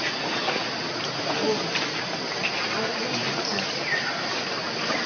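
Steady high-pitched insect drone, with a few faint short chirps scattered through it.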